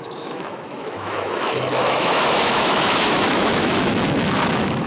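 F-16 fighter jet taking off: loud jet engine noise that builds over the first two seconds as it rolls and lifts off, stays strong through the middle and eases off near the end.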